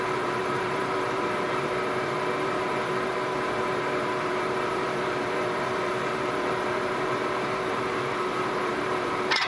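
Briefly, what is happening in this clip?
ProtoTRAK CNC milling machine running its notching program, its spindle turning a spiral end mill with a steady whine over a noisy hum as the cutter passes through a stroker-crank clearance notch already cut in a cast-iron small-block Ford block.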